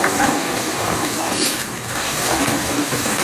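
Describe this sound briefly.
Push broadcast spreader loaded with weed-and-feed granules, rolling over the lawn with its spinner and gearing rattling and granules scattering.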